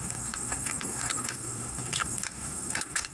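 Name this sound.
pipe cutter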